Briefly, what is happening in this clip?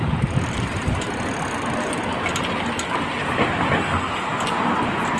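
Scooter riding along: steady road and motor noise.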